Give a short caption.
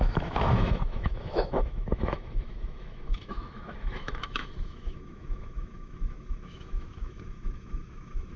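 Small fishing boat's engine running steadily with a low rumble, under scattered clicks and scrapes of fishing tackle being handled close to the microphone.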